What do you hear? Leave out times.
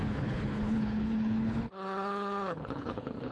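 Skoda Fabia R5 rally car's turbocharged 1.6-litre four-cylinder engine driven hard on gravel, heard from inside the cabin: held at a steady high pitch with brief dips at gear changes.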